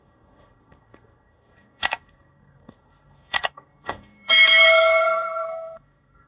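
Two sharp double knocks, then a metal object struck once and left ringing with a clear, bell-like tone for about a second and a half before it cuts off abruptly.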